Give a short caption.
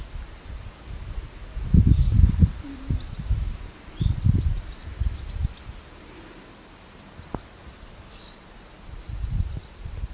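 Outdoor ambience: wind buffeting the microphone in irregular low rumbling gusts, with faint bird chirps in the background.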